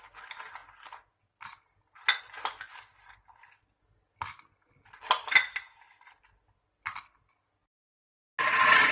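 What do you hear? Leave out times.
A metal spoon clinking and scraping in a glass blender jar in short, scattered strokes.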